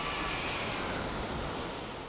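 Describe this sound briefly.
Boeing 787-9 jet engines on landing approach.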